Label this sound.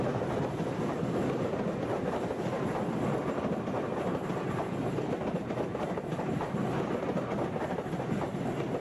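steam train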